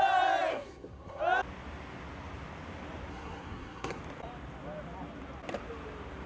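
Young men yelling and cheering for about a second and a half. Then skateboard decks clack sharply on the pavement three times, about a second and a half to two seconds apart, over a low steady hum and faint voices.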